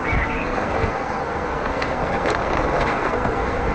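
Steady rolling noise of a bicycle ride picked up by the camera's microphone: wind rush and tyres on the path, with a few faint clicks and rattles.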